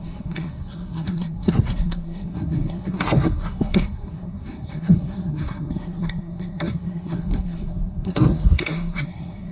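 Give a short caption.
Irregular metal clicks and scrapes of a wrench and fingers working a replacement cooling fan temperature sensor into the engine by hand.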